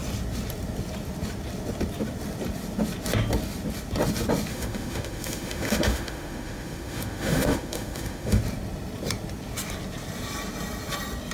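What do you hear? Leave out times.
Soft, scattered knocks and clicks of a knife against a stainless steel cake ring and slotted cake divider while a chilled cheesecake is cut into slices.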